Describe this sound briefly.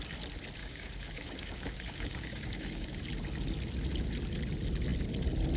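Spring water trickling and pouring over rocks.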